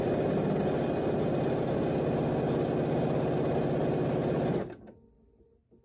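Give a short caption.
Bernina B 790 Plus sewing machine stitching steadily at speed, sewing a fabric tie onto a cloth mask.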